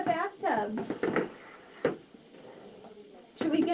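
A young child's voice sounds without clear words, with one sharp knock about two seconds in as a plastic baby bathtub is handled on a table.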